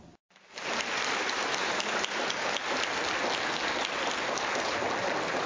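Audience applauding: dense clapping that starts abruptly just under a second in and holds steady.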